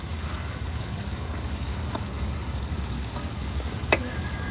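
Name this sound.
frying food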